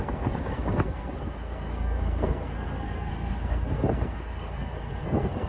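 Gusty wind from an approaching thunderstorm buffeting the microphone: a loud low rumbling rush that swells and eases, with a few brief knocks.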